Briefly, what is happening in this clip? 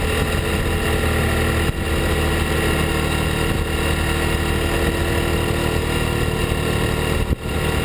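Ducati Hypermotard's L-twin engine running at a steady cruise, picked up by a camera on the rear fender close to the exhaust. The pitch drifts slightly.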